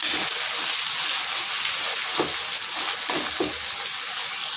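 Masala paste with onions and tomatoes sizzling steadily in hot oil while a spatula stirs it, with a few short scrapes of the spatula against the pan. The paste is being fried down until the oil separates.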